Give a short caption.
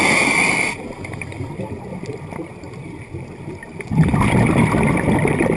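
Scuba diver breathing through a regulator underwater.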